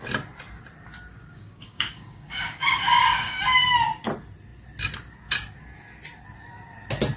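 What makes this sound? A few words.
rooster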